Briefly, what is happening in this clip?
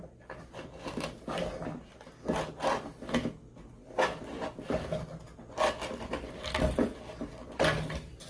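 Rubber surround being peeled by hand off the cone of a Power Acoustik BAMF 15 subwoofer: irregular rubbing and scraping of the glued rubber edge.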